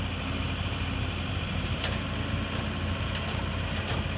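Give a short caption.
Case 580 backhoe-loader's diesel engine running steadily while the backhoe boom and bucket are worked.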